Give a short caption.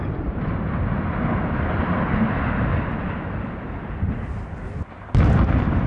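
Demolition explosive charges going off on steel conveyor gantries and transfer towers.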